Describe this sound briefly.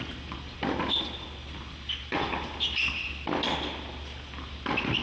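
Tennis rally on a hard court.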